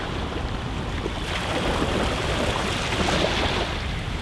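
Steady rushing noise of water and wind, swelling a little in the middle, with no separate distinct sound standing out.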